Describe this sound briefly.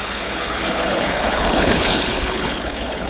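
Laegendary Thunder 1/10-scale brushless RC truck driving on asphalt.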